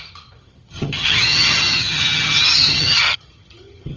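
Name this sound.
drill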